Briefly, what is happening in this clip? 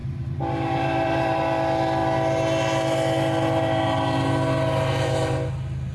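BNSF diesel freight locomotives sounding their air horn for the grade crossing.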